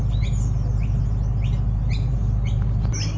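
Small aviary birds chirping: a series of short, high chirps, two or three a second.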